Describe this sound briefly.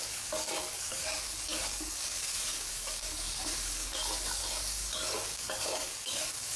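Rice being stir-fried in a metal wok: a metal spatula scraping and clinking against the pan again and again over a steady sizzle.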